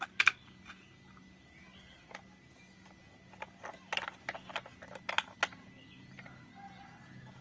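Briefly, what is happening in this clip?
Hard plastic toy-train parts clicking and knocking against each other as they are handled and pulled apart, in scattered clusters of sharp clicks.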